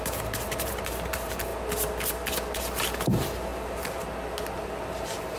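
Tarot cards being shuffled by hand: a run of quick, light clicks and snaps of cards, with one louder knock about three seconds in, thinning out in the second half.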